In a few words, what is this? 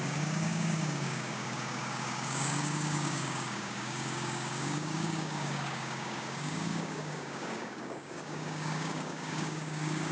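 car engine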